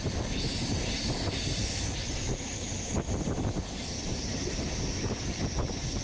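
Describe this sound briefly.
Express train coach running on the rails at speed, a loud rushing roar of wheels and track with a high, slightly wavering wheel squeal over it that sets in abruptly.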